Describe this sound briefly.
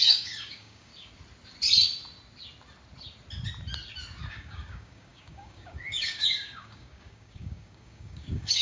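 Parrots chirping and squawking: short calls repeated in quick runs, with brief pauses between the runs.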